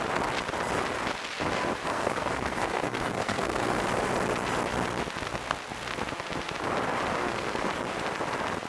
Sound effects > Objects / House appliances
Electromagnetic field recording of Elektron Digitakt 2 by using a pickup coil and Zoom h1n. Electromagnetic Field Capture: Electrovision Telephone Pickup Coil AR71814 Audio Recorder: Zoom H1essential
electromagnetic, coil, laptop, noise, field, electric, electrical, pick-up, elektron, Dikitakt, pickup, field-recording, magnetic